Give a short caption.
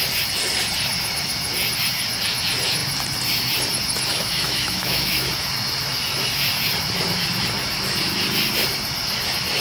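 Crickets chirping in a steady night chorus, with a low hum underneath.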